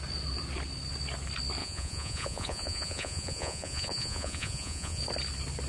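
Eating by hand: soft, irregular clicks and smacks of fingers working cooked rice in a metal pot and of chewing, over a steady high insect whine.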